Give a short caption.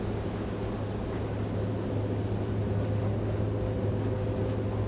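Steady machinery drone of an underground MRT station entrance: a constant low hum under an even rush of air, with faint steady higher tones.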